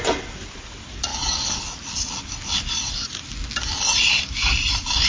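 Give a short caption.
Metal spatula scraping and pressing around the edges of a broken-rice cake in a hot metal kadai, loosening it from the pan's sides, with a light sizzle.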